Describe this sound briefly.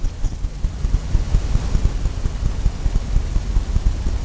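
Stiff paintbrush dabbing oil paint onto a stretched canvas on an easel.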